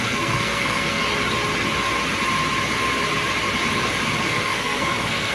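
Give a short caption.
A steady mechanical whir and hiss with a thin, unchanging whine.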